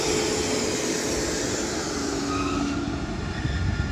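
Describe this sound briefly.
DB Regio double-deck regional train hauled by a Class 112 electric locomotive passing close by: a steady rush and rumble of wheels on rail.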